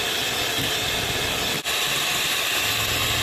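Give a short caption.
Electric mixer running fast, beating margarine, egg yolks and vanilla powder until fluffy.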